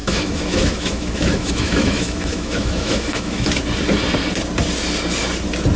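Hand-tightening the plastic slip nut on a sink drain tailpiece under a stainless basket strainer: a few faint scattered clicks and rubbing of plastic, over a low steady hum.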